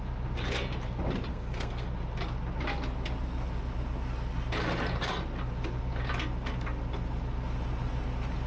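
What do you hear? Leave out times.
Heavy equipment's diesel engine running steadily.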